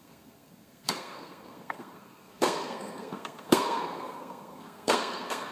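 Tennis ball struck by rackets and bouncing on the court: five sharp pops over about four and a half seconds, each echoing in the large indoor tennis hall.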